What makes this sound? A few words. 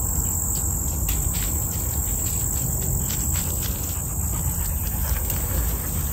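insects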